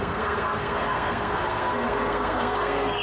Overath, Deutschland - overath, station, trains
At the station. The sounds of a train arriving and depart and another train arriving with people bailing out.
soundmap nrw - social ambiences and topographic field recordings
Overath, Germany, 22 April, 13:02